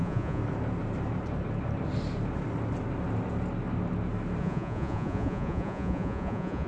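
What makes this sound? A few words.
boat engine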